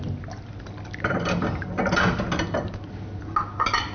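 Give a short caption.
A spoon stirring syrup in a coated metal pot: scraping against the pot.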